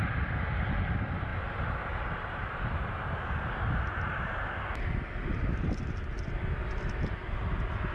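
Wind buffeting the action camera's microphone: a steady low rumble with a hiss above it. From about four and a half seconds in come a few light clicks of gear being handled.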